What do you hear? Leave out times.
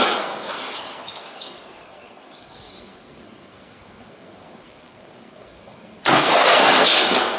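Three shots from a 5.56 AR-15 rifle.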